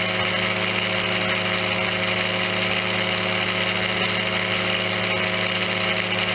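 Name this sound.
microlight engine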